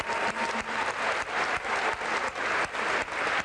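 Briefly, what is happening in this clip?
Audience applauding.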